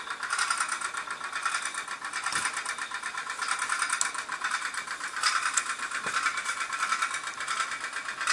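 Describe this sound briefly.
Candle-powered tin pop-pop toy steam boat running, its engine making a fast, steady putt-putt of small pops as steam pulses push it through the water.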